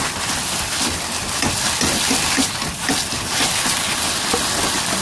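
Battered fried oysters being tossed quickly in an oyster-sauce glaze in a hot nonstick pan: steady sizzling, with scattered sharp clicks of chopsticks and a spatula against the pan.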